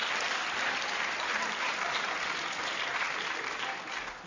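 Audience applauding, a dense patter of clapping that dies away near the end.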